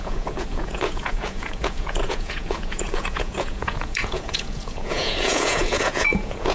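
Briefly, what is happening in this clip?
Close-miked eating of stir-fried sauce yakisoba noodles with beef and vegetables: crunchy bites and wet chewing, a quick run of clicks.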